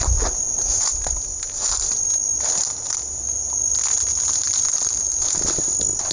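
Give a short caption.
Steady high-pitched chorus of insects in the forest, with irregular crackles and snaps of footsteps through undergrowth over it.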